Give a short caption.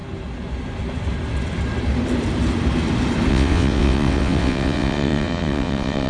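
Class 37 diesel locomotives with English Electric V12 engines hauling a rake of measurement coaches past at speed.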